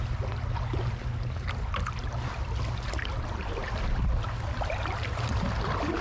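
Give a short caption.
Canoe paddle strokes in floodwater: splashing and dripping water.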